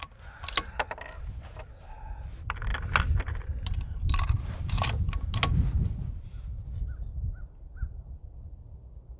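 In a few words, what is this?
rifle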